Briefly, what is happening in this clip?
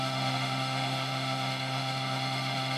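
Portable fire pump's engine running low.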